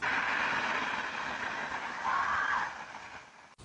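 Doorbell camera recording played back with its gain turned up: a loud, steady hiss of background noise, with a faint scream, taken for a woman screaming the name Bella, rising out of it for under a second about two and a half seconds in.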